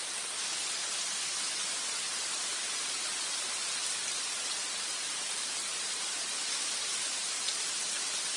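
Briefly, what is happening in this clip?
Steady rain falling on jungle foliage and wet leaf litter, a dense even hiss.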